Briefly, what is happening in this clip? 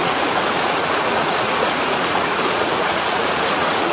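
Steady rush of running water, even and unbroken, with no distinct splashes or other events.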